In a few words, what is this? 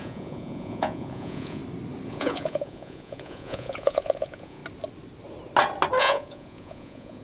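cookware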